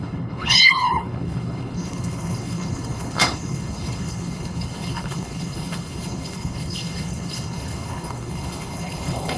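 A kitten meows once, a short call about half a second in. A single sharp knock follows a couple of seconds later, over a steady low background hum.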